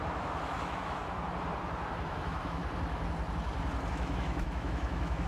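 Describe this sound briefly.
BNSF coal train rolling past, its rear distributed-power locomotive, an ES44AC diesel, running among loaded hopper cars with a steady rumble of steel wheels on rail.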